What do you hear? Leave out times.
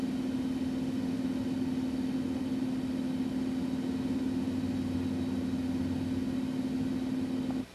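Steady machine hum held at one constant pitch.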